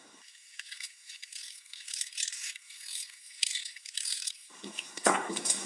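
Small precision screwdriver driving the screws of a hard drive's spindle clamp, a run of rapid fine clicks and scrapes. About five seconds in, louder knocks and rustles follow as tools are handled on the table.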